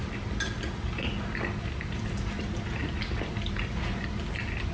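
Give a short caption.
Close-up eating sounds: wet chewing and lip smacking with small irregular clicks, and the light scrape and tap of a fork on a plate, over a steady low hum.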